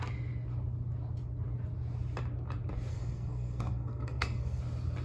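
A plastic rolling pin rolling salt dough flat on a silicone pastry mat over a glass tabletop. It makes scattered light clicks and taps, about one a second, as the pin and its handles shift.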